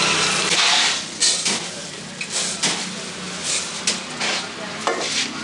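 Hot oil sizzling in a wok of frying fritters for about the first second. Then scattered knocks and clatter of steel utensils as dry split peas are scooped from a sack with a steel bowl, over a low steady hum.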